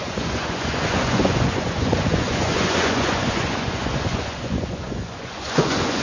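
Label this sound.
ocean waves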